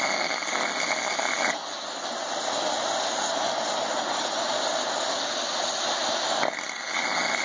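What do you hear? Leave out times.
Hand-held gas torch and a small waste-oil forge burner, both flames roaring steadily and roughly while the torch heats the burner's vaporiser pipe. A high whistle over the roar cuts out and comes back several times.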